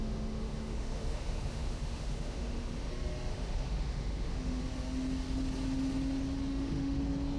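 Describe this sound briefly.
BMW E36 320i's 2.0-litre 24-valve straight-six pulling hard under racing load, heard from inside the car over road and wind noise.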